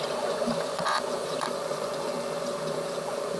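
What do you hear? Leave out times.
A scuba diver breathing through an open-circuit regulator underwater: a hiss on each inhale.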